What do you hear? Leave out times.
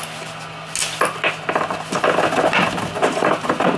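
Irregular clicks and clinks of metal hand tools and hardware handled on a wooden workbench: a hex key, screw inserts and a steel F-clamp being picked up, set down and fitted onto a piece of wood.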